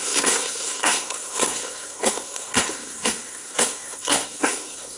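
A bamboo cooking tube knocked down again and again, about two sharp taps a second, to shake out the fish cooked inside it; the tapping stops shortly before the end.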